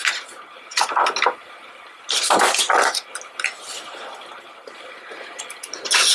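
Pages of a thick photo book being turned by hand: the paper rustles in a few short swishes, with light handling clicks between.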